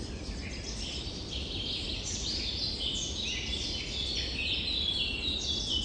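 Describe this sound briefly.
A dense chorus of small birds chirping and twittering continuously, many calls overlapping, over a low steady background rumble.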